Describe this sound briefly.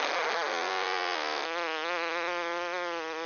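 Lips buzzing as air from puffed cheeks is pushed slowly out through a small gap at the centre of the lips, with the fingers pressing the cheeks. This is the cheek-powered 'false exhale' that is the first step of circular breathing for didgeridoo.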